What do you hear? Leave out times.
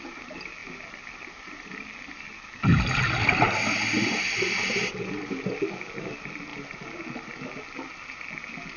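A scuba diver's exhaled breath bubbling out of the regulator, heard underwater through the camera's waterproof housing.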